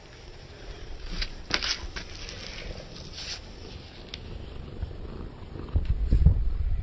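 Calico cat purring while a hand strokes its head: a low, pulsing rumble that comes in loudly about five and a half seconds in. Before that there are only faint scuffs and rustles.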